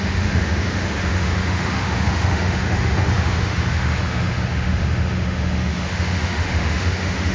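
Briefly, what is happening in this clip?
Locomotive running steadily: a low rumble under a continuous hiss.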